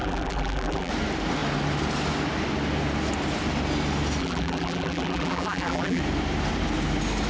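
Steady low hum and background noise of a large indoor exhibition hall, with a brief voice about five and a half seconds in.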